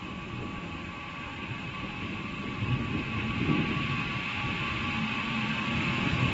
Portbou, Girona, España - Olas por un tubo
Olas del mar y viento grabado por un micro de contacto.
Catalunya, España, European Union, 5 March 2012, 01:31